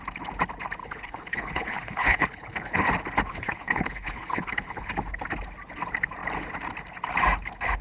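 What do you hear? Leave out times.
Wind buffeting the microphone of a camera on a small sailboat's bow, with water washing along the hull in an irregular, gusting rush.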